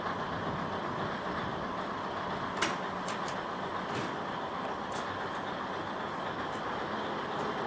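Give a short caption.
Diesel railcar standing with its engine idling steadily.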